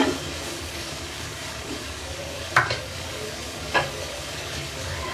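Diced radish and onion sizzling steadily in oil in a nonstick frying pan while being stirred, with a spatula knocking against the pan a few times: once just after the start, twice close together about two and a half seconds in, and again a second later.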